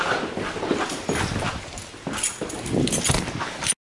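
Indistinct voices with a few knocks and handling noises, cutting off abruptly just before the end.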